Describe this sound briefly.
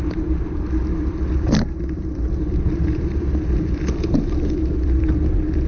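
Motorcycle on the move, its engine note held steady over a heavy low rumble.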